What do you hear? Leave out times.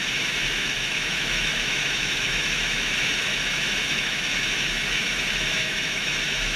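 Steady rush of airflow and propeller-engine drone in flight, picked up by a camera mounted on a motorglider's wing.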